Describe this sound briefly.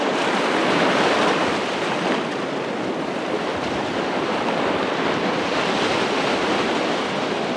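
Ocean surf breaking and washing up a beach.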